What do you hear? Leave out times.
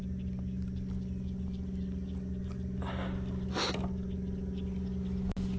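Steady electric hum of the kayak's Minn Kota trolling motor.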